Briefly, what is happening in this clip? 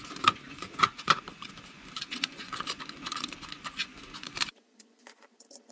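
Hard plastic parts of a 3D-printed RC tank being handled and fitted together: quiet, irregular clicks, taps and scratches.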